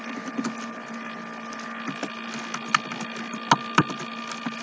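A few faint computer keyboard keystrokes, single clicks about three and four seconds in, over near silence.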